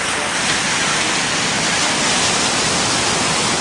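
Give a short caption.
Steady rush of ocean surf, waves breaking and washing up a sandy beach as a continuous even hiss.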